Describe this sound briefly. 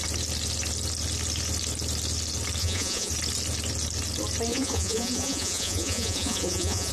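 Chicken tikki patties shallow-frying in oil in a stainless steel pan, a steady sizzle.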